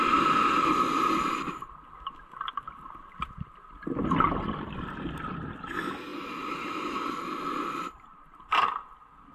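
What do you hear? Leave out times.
Underwater audio of a scuba diver breathing through a regulator.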